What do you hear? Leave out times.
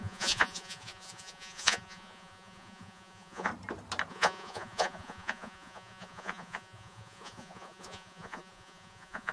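Scattered metallic clicks, taps and clinks in clusters with pauses, from hands fitting a new brake master cylinder onto the brake booster and handling its steel brake lines.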